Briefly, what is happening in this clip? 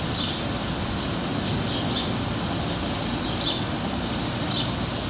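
Outdoor garden ambience.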